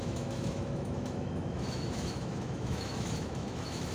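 Steady low engine drone and road rumble heard from inside the passenger cabin of a moving bus.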